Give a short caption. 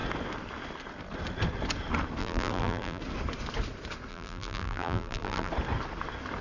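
Mountain bike ridden fast down a rough downhill trail: steady wind noise on the microphone, with constant rattling and frequent sharp knocks as the tyres hit rocks and roots.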